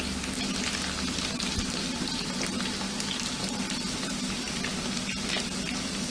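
Diced raw potatoes frying in oil in a frying pan, a steady sizzle with scattered small crackles, as they start to brown at the edges.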